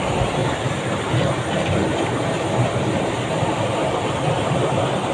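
Steady background noise: an even hiss over a low, wavering rumble, with no distinct events.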